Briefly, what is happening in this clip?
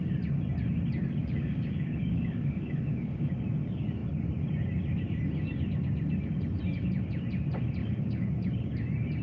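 Several birds calling and singing at dawn in rapid runs of short, high, falling notes over a steady low rumbling background.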